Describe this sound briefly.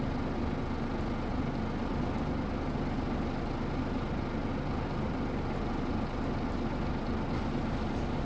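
Scania L94UB bus's 9-litre five-cylinder diesel running steadily, heard from the rear of the passenger cabin: an even drone that holds one pitch, with no revving or gear change.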